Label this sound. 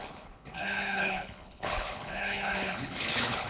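sheep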